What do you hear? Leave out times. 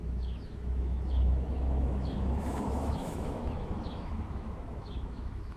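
Wind rumbling on the microphone.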